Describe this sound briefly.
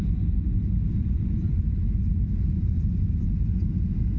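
Steady low rumble inside a jet airliner's cabin on final approach to land: engine and airflow noise, unchanging throughout.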